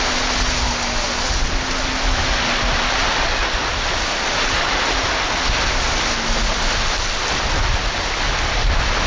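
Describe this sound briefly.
Rough surf and choppy waves washing, with gusty wind buffeting the microphone and the faint drone of a center-console boat's outboard motor coming and going.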